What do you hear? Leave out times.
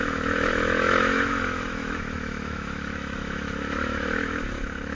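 Enduro dirt bike engine running under way, its revs rising and falling as it rides over the rough track.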